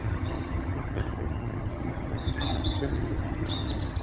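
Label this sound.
bird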